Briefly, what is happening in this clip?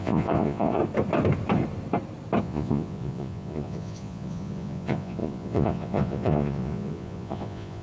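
Irregular clicks, knocks and light rattles of parts and tools being handled inside a 2009 Chevy Silverado's open door during a door handle replacement.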